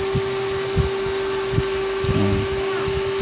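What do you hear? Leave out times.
Soft handling noises as fingers work a headphone cable and its small plastic housing.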